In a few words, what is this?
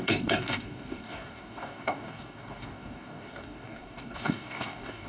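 hammer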